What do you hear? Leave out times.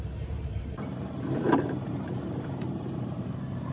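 Steady drone of an engine running nearby.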